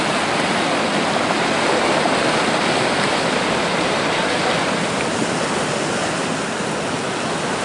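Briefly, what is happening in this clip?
Steady rush of water flowing along a concrete irrigation canal and churning through its sluice gates.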